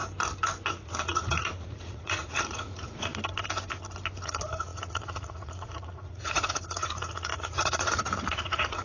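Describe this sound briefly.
Dry cat treats rattling inside the clear plastic ball of a spring-mounted treat-dispenser toy as a cat bats it about, in several runs of rapid clicking and clinking.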